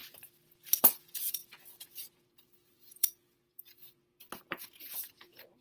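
Scissors cutting construction paper: sharp metallic snips and clicks at irregular intervals, the loudest about a third of half a second in, with short rustles of paper between.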